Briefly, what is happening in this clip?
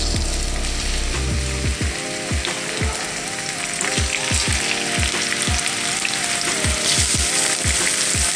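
Pompano fillets sizzling as they fry in hot olive oil in a nonstick frying pan.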